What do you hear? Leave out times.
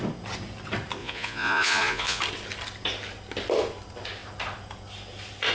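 Domestic cat meowing: a few short calls.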